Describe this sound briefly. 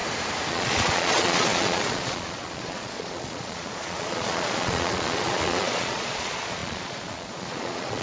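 Small sea waves breaking and washing up a sandy beach: a steady surf hiss that swells and eases with each wave, with three louder breakers along the way.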